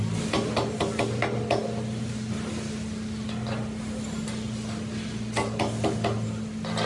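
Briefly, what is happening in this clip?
Light clicks and clinks of aluminium rail profiles and small nuts and bolts being handled, in several short clusters, over a steady low hum.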